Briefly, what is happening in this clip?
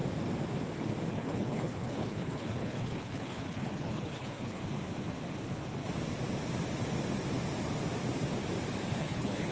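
Ocean surf breaking and washing onto a beach: a steady rushing noise with no pauses.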